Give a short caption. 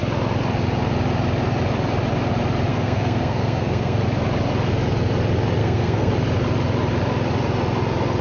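A small engine runs steadily, driving a rice milling machine that is hulling paddy into rice and bran.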